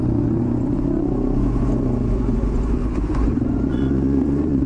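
Kawasaki Z900's inline-four engine running under way, a loud steady exhaust note with no sharp revving.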